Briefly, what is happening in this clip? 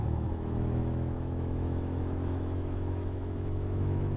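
A 2006 Ducati Monster 620's air-cooled L-twin engine pulling at road speed, heard from the rider's seat with wind rush.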